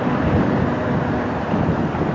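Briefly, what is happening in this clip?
Steady distant vehicle rumble with a low, even hum that holds one pitch.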